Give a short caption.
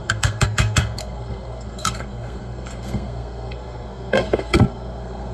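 A metal ladle clinking against a cooking pot.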